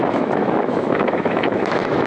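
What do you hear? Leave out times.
Fireworks display: a dense, continuous wash of many shell bursts, with sharp pops and crackles scattered throughout.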